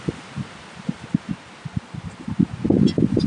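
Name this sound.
microphone noise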